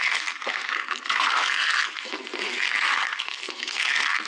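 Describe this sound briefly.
Dry soap chips and thin soap slivers crushed and crumbled by hand: a dense crunching made of many small crackles. It comes in three long runs.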